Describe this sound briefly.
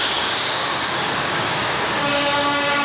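English Electric Class 40 diesel locomotive thrashing away under power, its 16-cylinder engine working hard.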